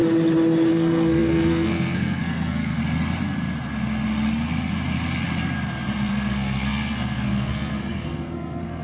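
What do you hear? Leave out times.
Engine of heavy farm machinery running steadily, with a strong steady whine over its hum.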